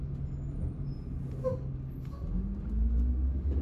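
A 2008 Blue Bird school bus engine heard from inside the cab at low road speed. It holds a steady low note for the first half, then the pitch rises as the bus picks up speed, with the low rumble growing. There is a brief squeak about halfway through.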